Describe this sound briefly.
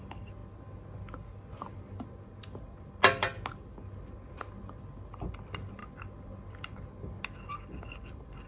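Metal teaspoon stirring coffee in a porcelain mug, clinking against the sides with short, high ringing pings. A quicker run of clinks comes late on.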